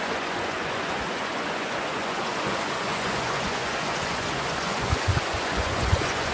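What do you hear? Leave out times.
Shallow river rapids rushing steadily over cobbles, with a few scattered sharp clicks.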